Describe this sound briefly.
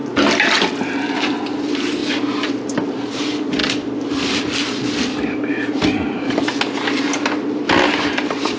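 Water running and gurgling in a kitchen sink whose drain line is plugged with grease, with a few knocks.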